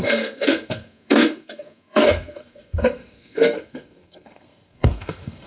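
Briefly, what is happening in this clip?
Camera handling noise: irregular rustles and soft knocks.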